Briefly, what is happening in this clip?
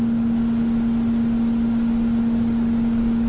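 Steady electrical hum on the recording: one unchanging low tone with fainter overtones, and nothing else heard.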